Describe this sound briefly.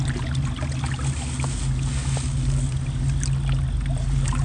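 Ohio River water washing against shoreline rocks over a low steady rumble.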